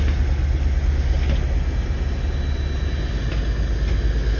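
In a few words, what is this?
train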